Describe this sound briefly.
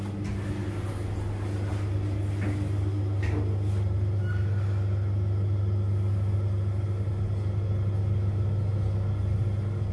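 Fujitec high-speed elevator car in motion, heard from inside the car: a steady low rumble of ride noise.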